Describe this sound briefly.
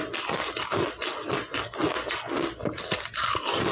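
Close-up chewing of powdery, blender-crushed ice.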